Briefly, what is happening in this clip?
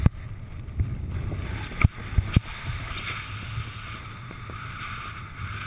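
Light aircraft engine and slipstream noise through the open jump door, steady and loud.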